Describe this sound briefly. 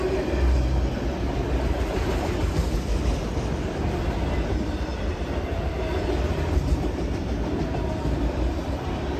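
Freight train of autorack cars rolling past close by.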